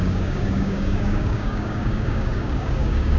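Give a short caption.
Busy street-market ambience: a car's engine runs at low speed as it passes close by, a steady low hum under a background murmur of voices.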